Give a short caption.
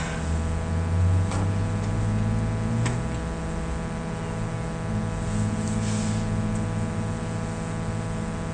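Steady electrical hum and hiss of room tone, with a few faint clicks and two short rustles.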